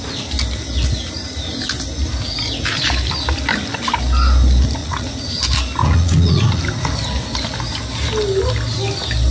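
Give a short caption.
Hands breaking pieces of dried fish and dropping them into a plastic bowl.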